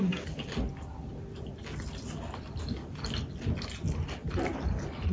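A person chewing food with the mouth closed: faint, irregular small clicks and squelches. A brief vocal sound falls in near the end.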